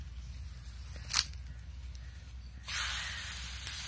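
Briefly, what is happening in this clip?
Spinach adai batter sizzling on a hot oiled pan over a wood fire.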